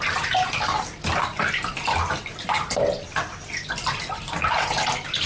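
Shallow bathwater splashing and sloshing in a bathtub as hands scoop and rinse it over a pug puppy, in irregular splashes.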